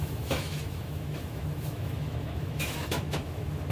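A steady low rumble in the background, with a few short rustles and knocks as food is packed into polystyrene takeaway boxes, once about half a second in and again around three seconds in.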